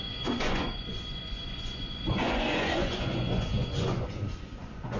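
Tram interior sounds: a steady high-pitched tone that stops about four seconds in, a sharp knock near the start, and a rushing hiss in the middle over a constant low rumble.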